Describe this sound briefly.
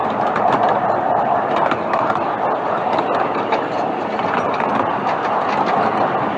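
Ride-on miniature railway train running along its track, heard from aboard: a steady rumble of wheels on rail with irregular clicks and clacks as the wheels cross rail joints.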